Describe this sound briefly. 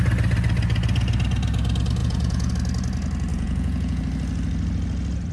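Harley-Davidson touring motorcycle's V-twin engine running with an even, pulsing beat as the bike pulls away and rides off, fading as it goes.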